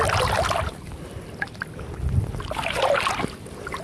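Water splashing and sloshing in two short bursts, one at the start and another about three seconds in.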